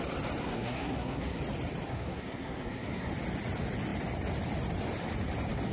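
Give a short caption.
Sea waves breaking and crashing on shoreline rocks: a continuous rush of surf and foam that rises and falls as successive waves hit.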